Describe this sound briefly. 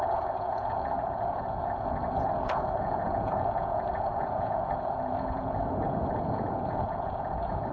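Steady, muffled rush of wind and tyre noise from a bicycle riding along a paved street, heard from a handlebar-mounted camera, with four short sharp clicks scattered through it.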